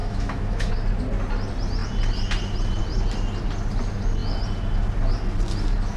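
A small bird chirping over and over in short rising notes, about twice a second, over a steady low hum.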